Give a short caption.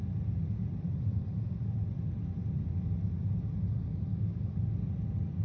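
Cabin noise of an Embraer 190 in its climb after takeoff: a steady low rumble from its CF34 turbofan engines and the airflow, with a faint steady whine above it.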